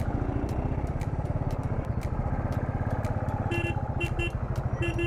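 Royal Enfield Thunderbird 350X's single-cylinder engine running with a steady, even thump while the bike is ridden. Several short horn beeps come in from about four seconds in.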